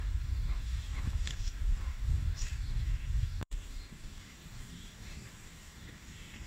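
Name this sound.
swan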